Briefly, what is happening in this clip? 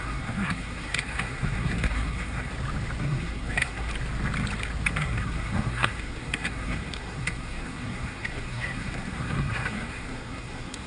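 Kayak paddle strokes, the blades dipping and splashing in the creek water with drips in between, over a low rumble.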